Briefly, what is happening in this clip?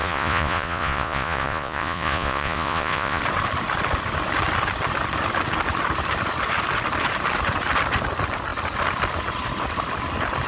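Motorcycle engine running steadily while riding along a road.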